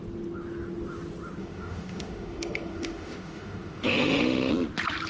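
A loud, low grunt-like vocal sound of about a second comes about three and a half seconds in, after a stretch of faint steady hum, followed by a few sharp clicks and a short rough sound near the end.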